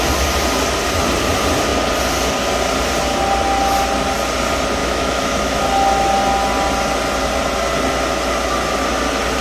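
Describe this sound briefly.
JR E235 series electric train standing at the platform, its onboard equipment giving a steady hum with a few faint steady tones.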